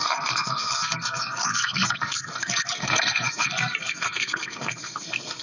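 Boiling water pouring in a steady stream from a stainless steel kettle into a 3-litre glass jar packed with shredded cabbage, a continuous splashing with many small ticks through it.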